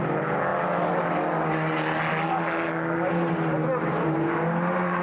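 Several autocross race car engines running together, their pitch rising and falling gently as the cars go round the dirt track.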